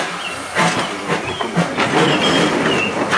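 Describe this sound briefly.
Steam locomotive working a train.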